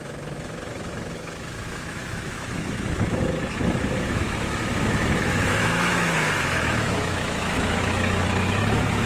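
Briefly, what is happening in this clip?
Land Rover Defender engine working at low speed as the truck crawls through a deep muddy rut, growing louder as it comes closer.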